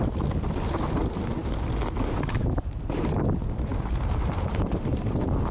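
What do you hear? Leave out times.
Wind buffeting the microphone over the rumble and rattle of a mountain e-bike's knobbly tyres on a dirt trail.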